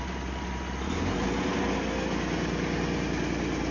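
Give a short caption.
PACCAR MX-13 inline-six diesel engine running on a test stand at a steady idle.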